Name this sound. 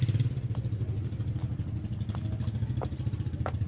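engine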